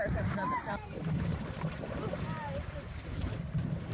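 Wind buffeting the microphone and choppy water sloshing around a boat's stern. High voices call out during the first second and once more briefly in the middle.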